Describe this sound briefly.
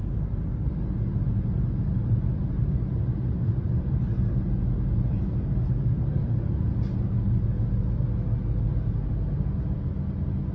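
Alicante Tram light-rail car on the move, heard from inside: a steady low rumble and hum.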